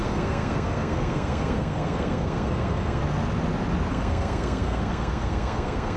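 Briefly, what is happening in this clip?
Steady city street traffic noise, with cars passing on a busy road.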